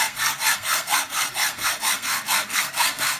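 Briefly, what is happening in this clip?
Hacksaw cutting through a bicycle seat post held in a vise, in quick steady back-and-forth strokes.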